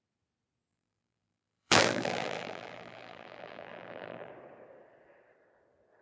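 A single AR-15 rifle shot about one and a half seconds in, a sharp crack followed by a long rolling echo across the valley that swells once more and slowly dies away.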